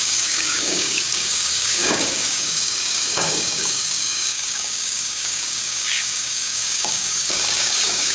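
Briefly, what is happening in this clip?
Water from a handheld shower hose spraying onto a wet cat's fur and into a plastic bathtub, a steady hiss with splashing.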